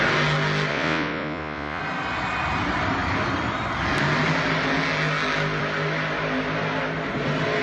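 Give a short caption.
Monster truck's supercharged V8 engine running and revving as the truck drives around a dirt stadium arena.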